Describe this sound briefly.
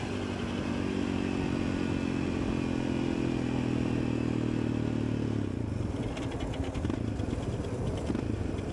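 Yamaha Raptor 700 ATV's single-cylinder four-stroke engine running as it is ridden.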